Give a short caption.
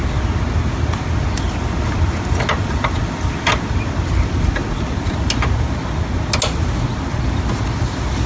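Ratchet clicking as a bolt on the airbox is worked in, with scattered small metal clicks and taps of tool and parts.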